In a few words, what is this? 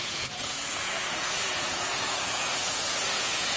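tractor engine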